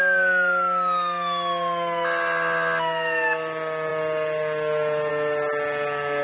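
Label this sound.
siren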